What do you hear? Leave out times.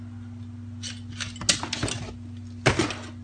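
Small metal tools and parts clicking and tapping against an RC car's carbon-fibre chassis as the steering linkage is worked in by hand. The clicks are scattered and irregular.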